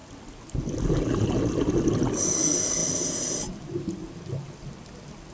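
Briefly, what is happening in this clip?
Scuba diver's regulator breathing heard underwater.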